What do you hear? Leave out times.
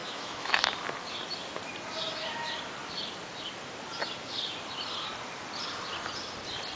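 Outdoor birdsong: small birds chirping in quick repeated high notes throughout.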